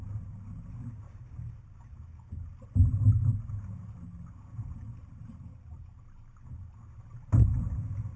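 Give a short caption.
Outrigger canoe under paddle, with a low rumble of wind on the microphone and water along the hull, broken by six sharp thumps at irregular intervals that are the loudest sounds.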